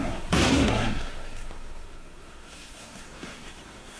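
Two judoka landing on the tatami mat in a sumi gaeshi sacrifice throw: a thud at the start and a louder one about half a second in, followed by a second or so of rustling as they roll, which then fades.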